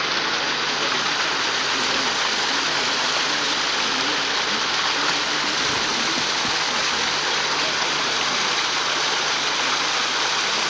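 Steady rushing hiss like running water, even in level throughout, with faint voices in the background.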